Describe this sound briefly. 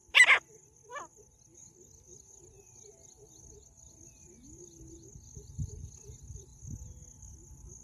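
Female francolin calling.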